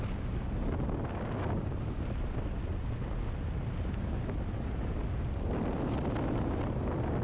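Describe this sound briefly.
Airflow buffeting a helmet-mounted camera's microphone during parachute canopy flight.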